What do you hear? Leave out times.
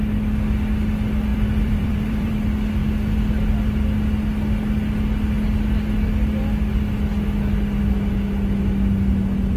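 Cabin noise inside a Boeing 717-200 taxiing: the steady rush of its rear-mounted Rolls-Royce BR715 turbofans and the cabin air.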